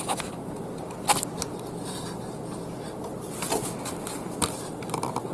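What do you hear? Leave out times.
Scattered light scratching and tapping noises over steady room tone.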